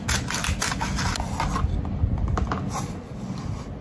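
A sheet of plastic laminating film being cut and handled: a run of sharp, irregular clicks and crinkles, thinning out in the second half.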